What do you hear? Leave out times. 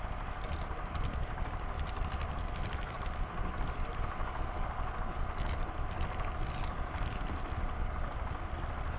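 Model train running along the track, heard from a camera riding on it: a steady mechanical hum with a constant whine. Voices murmur in the background.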